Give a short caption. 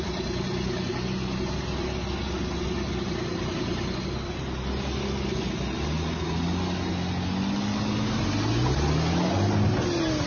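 Heavy logging truck's diesel engine running under load.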